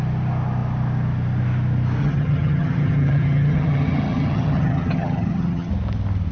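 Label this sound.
vehicle engine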